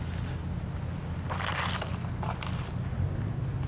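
Mountain bike rolling slowly over rough, littered pavement: a steady low rumble, with a brief crunching rush about one and a half seconds in and a couple of small clicks just after.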